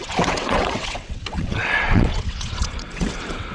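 Water splashing and dripping as a snapper is scooped up in a landing net and lifted aboard a kayak, with a few knocks against the plastic hull.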